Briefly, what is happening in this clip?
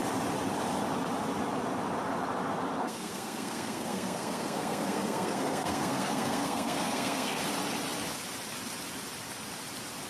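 2013 Range Rover Vogue 3.0 TD V6 driving past on a wet road: tyre and road noise swelling and fading through a series of pass-bys, each one cut off abruptly.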